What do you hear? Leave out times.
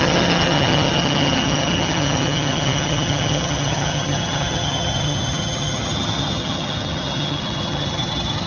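A freight train of tank wagons rolls past on the rails with a high wheel squeal that slowly rises in pitch, the rumble and squeal fading as the train moves away.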